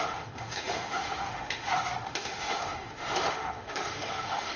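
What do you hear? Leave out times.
A spatula stirring and tossing puffed lotus seeds (makhana) around a nonstick pan as they dry-roast on a low flame.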